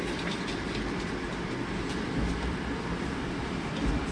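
Moskva-series (81-765) metro train running, heard from inside the passenger car: a steady low rumble with a few light clicks.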